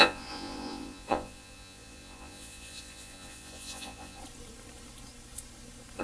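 Camshaft being slid by hand through the cam bearings of a GM V8 engine block: a few sharp metallic clicks and knocks, about half a second and a second in, and a cluster near the end, with faint light ticking in between.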